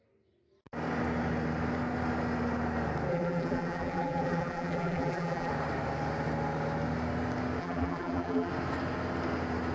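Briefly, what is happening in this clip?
Loud, steady rush of road and wind noise from a moving vehicle, with a low engine drone that shifts a little in pitch.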